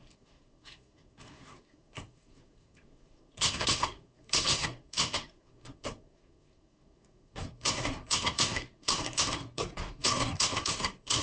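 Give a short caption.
1960s Royal Mercury manual portable typewriter being typed on: fast runs of sharp key strikes in two bursts.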